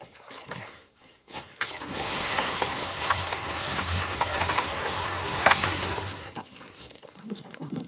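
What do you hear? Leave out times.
River water poured from a yellow plastic bucket into a container below.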